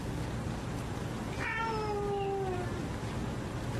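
A single drawn-out, meow-like call about a second long, starting high and gliding down in pitch, over faint room noise.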